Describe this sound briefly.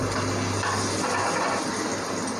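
Butter sizzling as it melts in a hot metal pot, pushed around with a plastic spoon, with a couple of light clicks of the spoon against the pot.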